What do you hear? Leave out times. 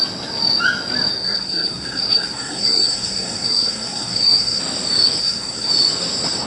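Insects trilling.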